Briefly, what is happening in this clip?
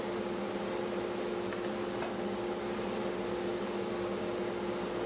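Steady mechanical hum with a constant tone over an even whooshing noise, like a fan or motor running without change.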